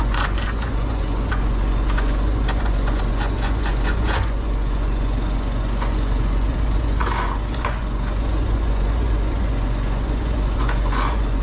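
Steady whirring hum of bench equipment such as a fan, under light clicks and scrapes of small metal tools working on a circuit board, with two short scratchy rasps about seven and ten and a half seconds in.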